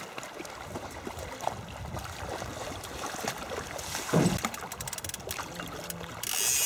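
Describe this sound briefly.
A hooked steelhead splashing at the surface beside an aluminium drift boat while it is brought in, with scattered knocks and clicks from the boat and gear.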